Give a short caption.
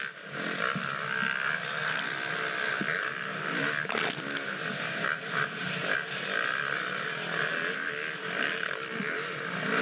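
Husqvarna FX 350 four-stroke single-cylinder dirt bike engine being ridden hard off-road, its revs rising and falling as the throttle opens and closes. A few sharp knocks from the bike over rough ground.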